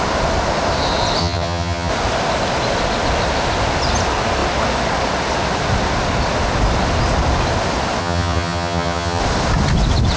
Poznan, Strzeszyn district, Strzeszynskie lake - at the pier
ambience at the pier at Strzeszynskie Lake. gentle swish of the nearby rushes. some strange clicking sounds coming from the rushes as well. ambulance on an nearby road where there is rather heavy traffic normally. racing train sounds are also common in this place as one of the main train tracks leading out of Poznan towards western north is on the other side of the lake. planes taking of as the Poznan airport is also not far away. pages of a book turned by the wind. (sony d50)
Poznań-Jeżyce, Poland, 7 June 2018